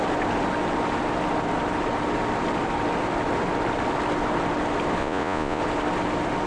system for generating electrical power using flowing water in canals, rivers and the like water streams.
Captation : ZOOMH6